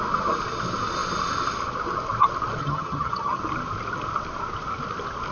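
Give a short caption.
Underwater sound picked up through a diving camera's housing: a steady crackling hiss with scattered sharp clicks, and bursts of bubbling from a scuba diver's exhaled breath.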